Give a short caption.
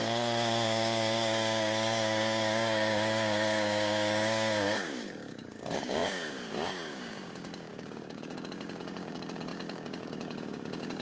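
Chainsaw engine running at high revs, cutting into a tulip poplar being felled.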